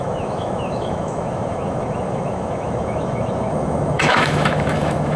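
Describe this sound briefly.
Small birds chirping over a steady low hum.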